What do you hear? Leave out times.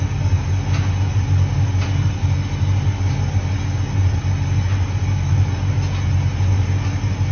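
Hotpoint 9327 vented tumble dryer running a low-heat drying cycle: a steady motor hum and drum rumble, with scattered light ticks.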